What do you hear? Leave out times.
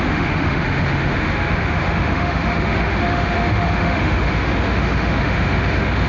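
Blanchard 72HD-120 rotary surface grinder running under power.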